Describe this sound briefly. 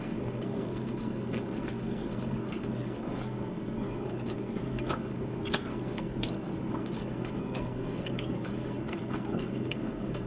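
Close-miked chewing and biting of a burger soaked in cheese sauce.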